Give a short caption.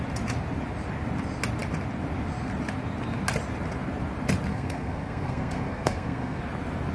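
Irregular light clicks and taps of a plastic treat cube as a rabbit noses and shoves it across carpet.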